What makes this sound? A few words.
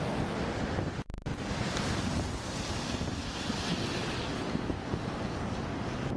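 wind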